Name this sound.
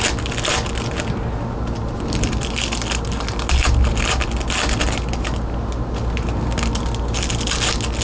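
trading cards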